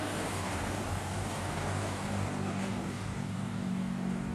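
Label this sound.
bus engine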